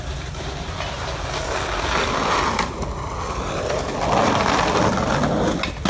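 Skateboard wheels rolling over rough concrete, the rumble growing louder towards the middle, then a few sharp clacks of the board hitting the ground near the end.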